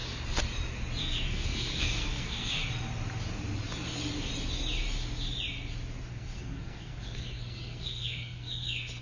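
Low steady rumble of a running BLDC ceiling fan and the air it moves, with a bird giving a string of short, downward-falling chirps at uneven intervals over it. A single sharp click about half a second in.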